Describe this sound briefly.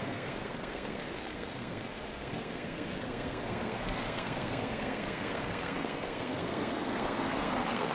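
City street ambience: a steady wash of traffic noise from cars driving on a snow-covered road.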